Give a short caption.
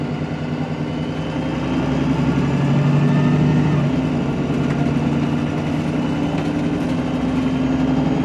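Cummins diesel engine and Voith four-speed automatic drivetrain of a MAN 18.240LF single-deck bus, heard from inside the passenger cabin while under way. The engine note rises and falls.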